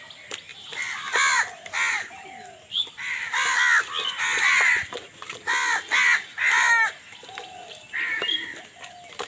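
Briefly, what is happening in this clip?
A flock of house crows cawing.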